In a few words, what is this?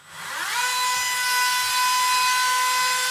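electric motor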